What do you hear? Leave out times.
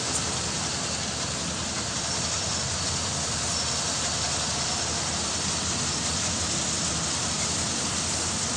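Tanikaya Megatron HT-88 rice combine harvester running steadily as it cuts and threshes rice, its engine and threshing works making a dense, steady mechanical noise.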